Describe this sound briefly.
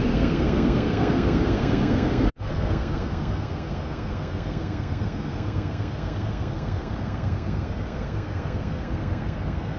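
Waterfall rushing steadily, a dense, even noise of falling water.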